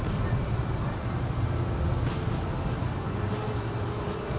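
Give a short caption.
Insects, crickets or similar, trilling steadily at a high pitch, over a low rumble.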